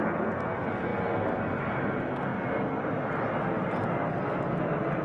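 Jet airliner climbing out just after takeoff, its engines at climb power making a loud, steady rushing noise.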